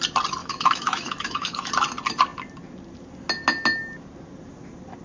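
A spoon stirring spiced cider drink powder into water in a glass tumbler: quick scraping and clinking against the glass, stopping about two and a half seconds in. About a second later the spoon is tapped against the glass three times, with a short ringing tone.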